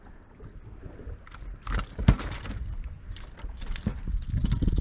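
Wind rumbling on the microphone, with light clattering and rustling from handling in the boat and one sharp knock about two seconds in.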